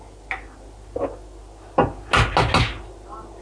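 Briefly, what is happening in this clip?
Eggshell knocked sharply against a hard edge to crack it.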